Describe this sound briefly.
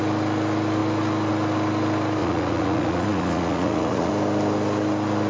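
Walk-behind lawn mower's small engine running at a steady speed.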